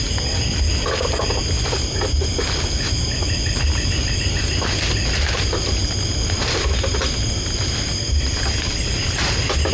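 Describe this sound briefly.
A night-time tropical forest insect chorus: several steady, high chirring tones that run on without a break.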